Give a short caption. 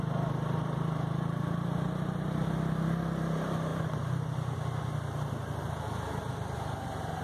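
Motorcycle engine running on the move, its pitch climbing a couple of times and dipping briefly several times as the rider speeds up and eases off.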